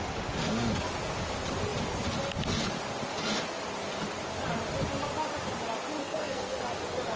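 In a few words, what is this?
voices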